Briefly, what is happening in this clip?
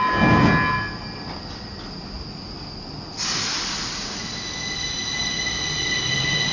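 Stockholm metro train pulling out of the station, the whine of its electric traction motors climbing steadily in pitch over its rumble as it accelerates.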